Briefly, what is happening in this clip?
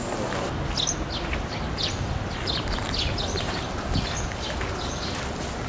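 Outdoor ambience of a low steady background rumble.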